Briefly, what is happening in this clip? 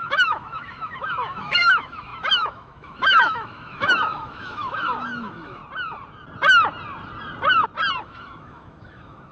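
A flock of gulls crying over and over with short, harsh, falling calls.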